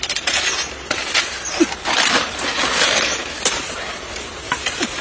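Leafy plants and stems rustling and snapping as they are pulled and pushed aside by hand, loudest in the middle, with scattered light clicks and two short low squeaks.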